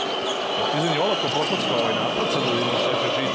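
Steady noise of a packed arena crowd at a basketball game, with a basketball being dribbled on the hardwood court.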